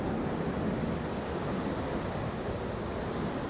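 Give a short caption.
Whitewater rapids rushing around an inflatable raft, a loud, steady noise of churning water.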